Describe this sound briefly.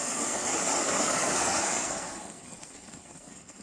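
Anar (flower-pot fountain firework) spraying sparks.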